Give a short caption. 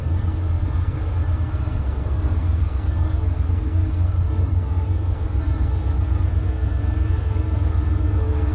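Diesel locomotive engine rumbling steadily and growing louder as a freight train approaches.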